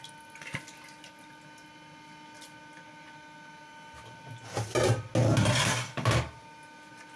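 Cooked chicken and onion sauce dripping from a plastic colander into a bowl. About four and a half seconds in comes a couple of seconds of loud clattering and scraping as the colander of chicken is handled with a wooden spoon, then a sharp knock near the end as it is set down.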